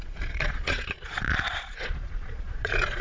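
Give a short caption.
Asian elephant eating peeled bananas with its mouth pressed against the camera: irregular wet chewing and mouthing, lips and skin rubbing over the camera, with a few sharp clicks.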